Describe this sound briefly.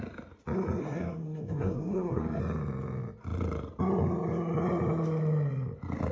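Hungarian vizsla growling in long, drawn-out pitched moans, one after another with short breaks, many falling in pitch: excited play-growling over a new toy.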